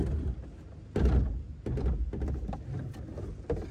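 Hollow plastic toy food truck knocking and scraping against a plastic wheelie bin as it is pulled out: a few dull thumps, the loudest about a second in.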